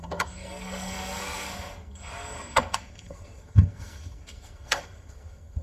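Cordless drill/driver running briefly twice, driving the NVR's case screws: one run of about a second and a half, then a shorter one. Clicks of metal parts follow, with one sharp knock past the middle as the steel case is handled.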